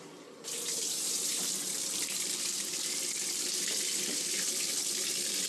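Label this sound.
washing machine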